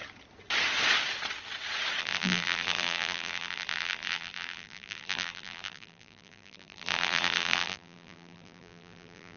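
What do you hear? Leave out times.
Black plastic bag crinkling and rustling as surf clams are handled into a stainless steel pot.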